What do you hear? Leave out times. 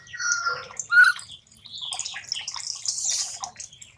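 Water running from a hose into a plastic tub, a faint splashing trickle, with a few faint bird chirps.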